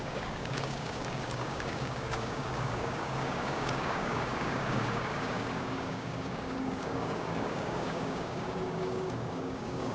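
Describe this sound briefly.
Wind and small waves on a shoreline.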